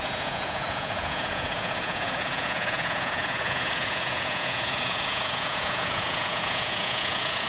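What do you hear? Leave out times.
ATR-72 turboprop engines running with the propellers turning, a steady whine and propeller drone.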